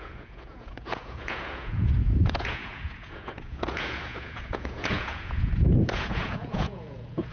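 Fielding and throwing a baseball on artificial turf: footsteps and movement on the turf, with repeated sharp smacks of the ball and a rushing noise behind them.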